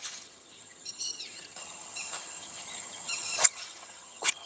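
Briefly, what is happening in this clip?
Birds chirping over a steady high insect whine, broken by several sharp clicks.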